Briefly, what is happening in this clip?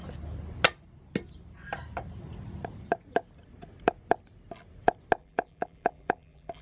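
Cleaver chopping garlic on a thick round wooden chopping block.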